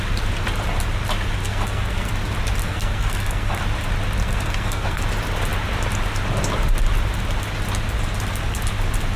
the city, the country & me: july 17, 2012
99 facets of rain
Berlin, Germany, 17 July 2012, 02:04